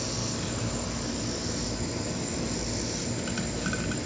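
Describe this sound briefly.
Insects chirping in a steady, slowly pulsing high trill over the faint, steady hum of a Husqvarna Automower robotic lawn mower cutting grass.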